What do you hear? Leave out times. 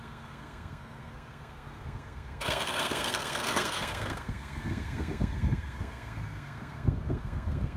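Car engine running.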